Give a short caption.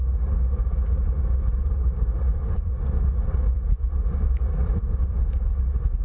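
Steady wind rumble on the camera's microphone, with road noise from bicycle tyres rolling over wet pavement while riding.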